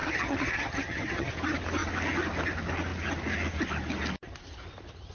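A flock of ducks quacking, many calls overlapping, until the sound cuts off abruptly about four seconds in and leaves only faint background.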